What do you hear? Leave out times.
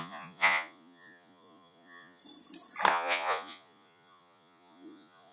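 Plastic lids and a knife knocking and clicking against a plastic tray as they are picked up and set down.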